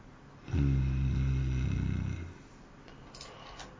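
A man's low, drawn-out, buzzy "hmm" lasting about a second and a half, a hesitation sound while he thinks.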